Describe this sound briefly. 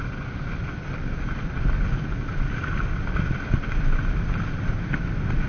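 Skis running over groomed, packed snow with wind buffeting the body-worn camera's microphone.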